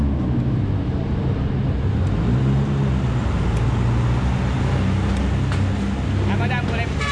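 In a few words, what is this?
scooter engine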